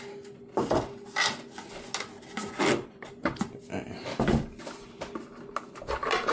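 Hard 3D-printed plastic trays and a mesh screen frame being handled, fitted together and set down: a series of irregular light knocks and clicks with some rubbing between them.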